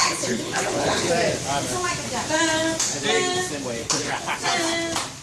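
Several people's voices overlapping, with a few scattered hand claps.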